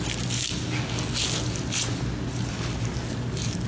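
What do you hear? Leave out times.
A knife slicing through fat and membrane as the kaburi cap layer is cut away from a Kuroge Wagyu beef plate: a run of short, crisp cutting strokes at an uneven pace, over a steady low hum.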